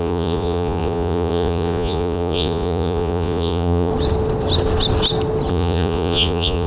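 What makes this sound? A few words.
birds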